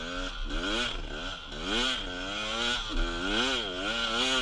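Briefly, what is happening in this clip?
Dirt bike engine revving up and down again and again as it rides through sand whoops, heard close up from a helmet-mounted camera.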